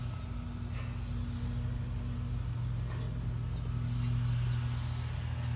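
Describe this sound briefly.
Steady low hum of the 1965 Pontiac GTO's 389 V8 idling, with crickets chirping.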